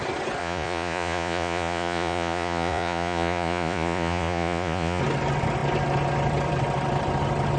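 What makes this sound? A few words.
truck engine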